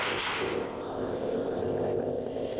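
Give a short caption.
Film storm effect: heavy rain rushing in swelling waves.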